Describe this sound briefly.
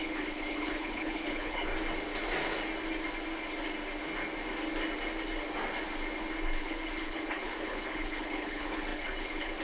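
Thyssen-De Reus elevator car descending.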